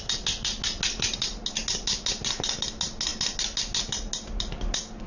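Two metal spoons played as a rhythm instrument, rattled back and forth between the knee and the palm held above them, giving a fast, even run of bright clicks, about five or six a second. The playing stops shortly before the end.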